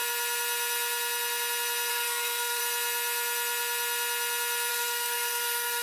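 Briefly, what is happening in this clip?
Lathe spinning an Alumilite resin pen blank while a hand gouge cuts it: a loud, steady whine.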